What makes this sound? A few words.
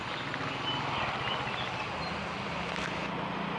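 road traffic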